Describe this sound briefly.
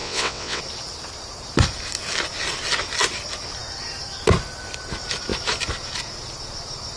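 A wooden pole jabbed again and again into forest soil, each stroke a sharp knock.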